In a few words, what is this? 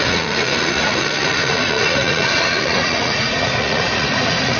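gas pipe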